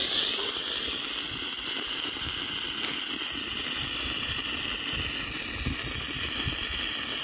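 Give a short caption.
Red Bengal flare on a stick burning with a steady hiss.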